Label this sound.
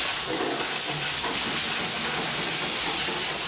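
air tool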